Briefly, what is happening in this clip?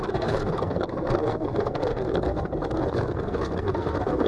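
Steady wind buffeting the microphone, mixed with the wash of choppy harbour water.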